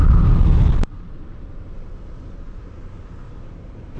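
Loud low rumble inside a pickup truck's cab. It cuts off abruptly with a click about a second in, leaving a much quieter low rumble.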